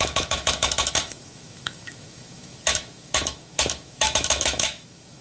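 Metal measuring spoons clicking and tapping against a small glass dish as tomato paste is scraped out: a fast run of clicks for about a second, a single tap about two and a half seconds in, then several more short runs of quick taps.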